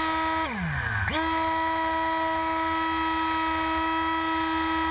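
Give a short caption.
Motor and propeller of a small RC model airplane heard from the plane's own camera: a steady high whine under power.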